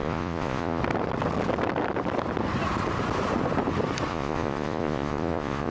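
A convoy of cars driving past close by, one after another, on a wet road: steady hiss of tyres on wet asphalt with engine noise, and wind buffeting the microphone.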